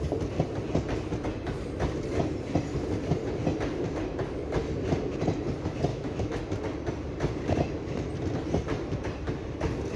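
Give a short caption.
Indian Railways passenger coaches passing close by at speed: a loud, steady rumble with the wheels clattering rapidly over rail joints throughout.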